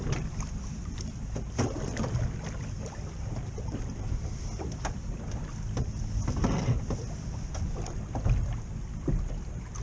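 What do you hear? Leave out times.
Wind buffeting the microphone over the low wash of choppy water against a small boat's hull, with scattered light knocks.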